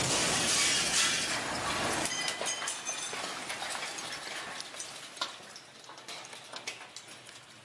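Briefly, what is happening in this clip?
A tank round strikes the apartment block close to the camera.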